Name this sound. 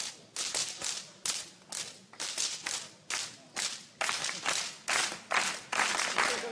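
whip, crowd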